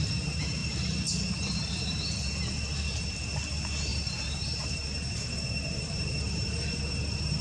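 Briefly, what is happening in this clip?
Steady, unbroken high-pitched insect drone over a constant low rumble.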